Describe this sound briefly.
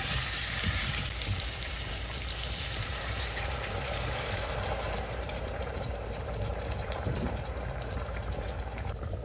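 Potato wedges frying in hot oil in a metal pot, a steady sizzle, with a spatula scraping and knocking against the pot as they are stirred.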